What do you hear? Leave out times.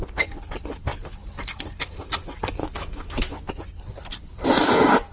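Close-miked eating sounds.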